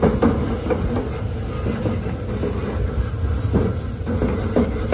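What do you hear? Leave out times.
Grill brush scrubbing the metal grates of a gas barbecue: a run of irregular scraping strokes with sharp clacks of the brush against the bars, over a steady low rumble.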